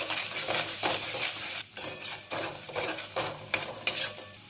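Metal spatula stirring and scraping a thick masala paste around a metal kadai, with the paste sizzling in oil as it is fried down (bhuna). The strokes grow quieter near the end.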